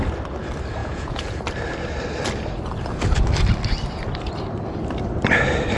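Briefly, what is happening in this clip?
Shallow river water lapping and gurgling over stones, with scattered splashes and knocks from a trout being handled in the water, over a steady low rumble.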